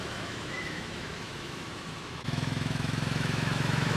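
Low steady hum with outdoor background noise, then about two and a half seconds in a small engine's low, rapid putter cuts in abruptly and runs louder.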